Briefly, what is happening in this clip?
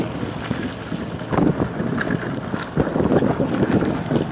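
Heavy wind buffeting on the microphone of a rider being towed at speed over a dirt road, rising and falling in gusts.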